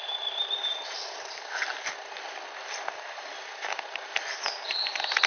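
Wild birds singing in woodland: a long, steady whistled note at the start, a few scattered chips, and near the end a second whistled note followed by a fast rattling run of clicks.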